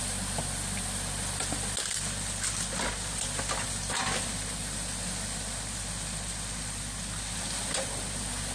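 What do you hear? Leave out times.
New Holland Kobelco E 50.2 C mini excavator's diesel engine running steadily as the bucket works in the breach of a beaver dam.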